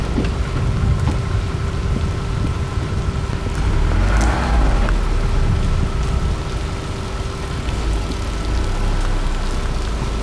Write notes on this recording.
quiet ambience among the apartment buildings after a strong storm. rain drops sliding from leaves, whirring ac units of a nearby discount store, some bird calls, some echoed conversations.